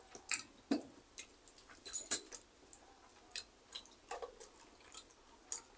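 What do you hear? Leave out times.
Eating rice by hand from a steel plate: faint, irregular wet clicks and smacks of chewing and of fingers mixing the rice.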